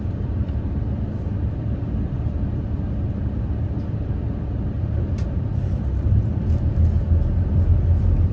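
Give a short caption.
Cabin noise inside a moving KiHa 85 series diesel railcar: a steady low rumble of its Cummins diesel engines and wheels on the rails.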